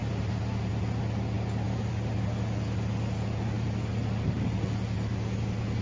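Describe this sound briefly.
Ship's diesel engines running steadily: a constant low drone that does not change in pitch or loudness.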